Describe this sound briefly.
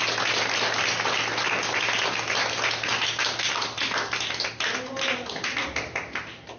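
Audience applauding.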